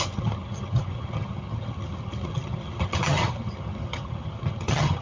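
Paper mail being handled: light clicks and rustles of an envelope and card, with a longer rustle about three seconds in and a louder knock near the end.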